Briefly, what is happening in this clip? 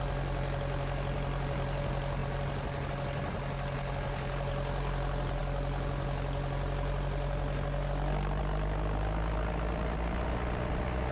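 New Holland T5050 tractor's four-cylinder diesel engine running steadily, heard close to the exhaust stack as the tractor drives.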